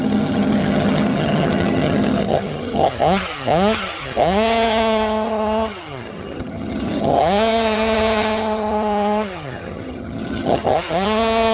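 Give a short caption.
Chainsaw revving in repeated full-throttle bursts.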